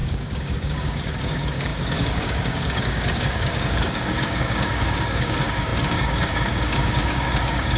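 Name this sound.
truck engine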